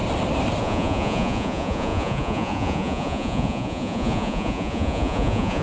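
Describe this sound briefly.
A train rolls past with a steady rolling noise.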